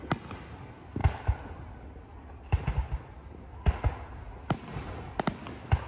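Aerial firework shells bursting overhead: over a dozen sharp booms at irregular intervals, several coming in quick succession around the middle and again near the end.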